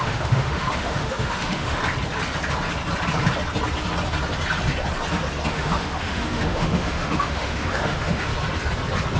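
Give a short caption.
Hot spring water pouring steadily into a concrete soaking tub, a continuous gushing flow.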